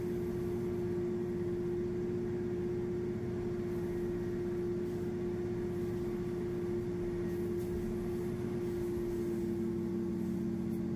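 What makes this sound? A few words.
pushback tug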